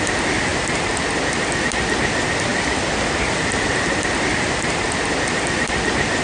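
Steady hiss of outdoor background noise with a faint high steady tone in it, broken by two sharp clicks about four seconds apart.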